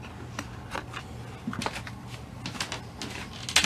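Irregular light clicks, taps and rustles of small objects being handled, with a sharp click at the start and a louder rustle near the end, over a steady low room hum.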